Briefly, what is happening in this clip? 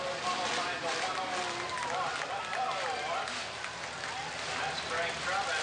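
Demolition-derby cars' engines running on a dirt track, mixed with a steady hubbub of crowd voices.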